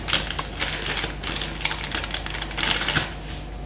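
Plastic and cardboard packaging handled close to the microphone: irregular rustling and crinkling with small clicks as the next toy figure is unpacked.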